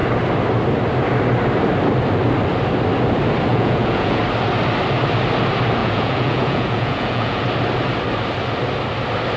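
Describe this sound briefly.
Strong wind blowing steadily through conifers in a winter storm, a continuous even roar.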